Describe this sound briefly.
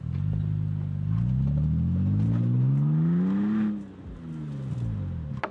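Toyota Tacoma TRD Pro's V6 engine under heavy throttle as the truck plows through deep, soft snow.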